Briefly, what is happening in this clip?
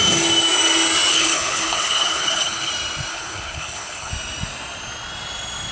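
Freewing A-10 radio-control jet's twin 80mm electric ducted fans whining on a flyby.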